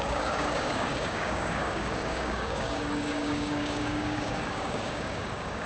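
Small electric outrunner motor of a model hydrofoil boat running steadily as the boat skims across the water, with wind rumble on the microphone.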